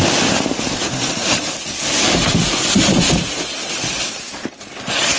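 Plastic wrapping and cardboard rustling and scraping in irregular bursts as a new portable petrol generator is lifted out of its box.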